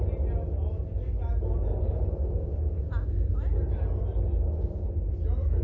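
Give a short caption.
A steady low rumble runs throughout, with voices talking faintly now and then.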